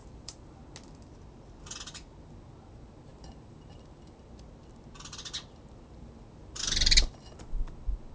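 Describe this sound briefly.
House sparrow pecking mixed birdseed in a terracotta saucer: scattered small clicks and ticks at an uneven pace.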